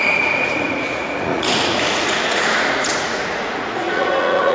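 Referee's whistle blown once as a single steady high note lasting about a second and a half, followed by a sharp knock.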